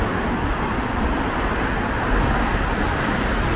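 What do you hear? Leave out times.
Steady outdoor background noise: an even rushing hiss with a low, unsteady rumble of wind on the microphone.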